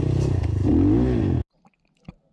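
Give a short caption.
ZUUM CR300NC enduro motorcycle engine heard from on board, revving and labouring up and down under load on a steep off-road climb.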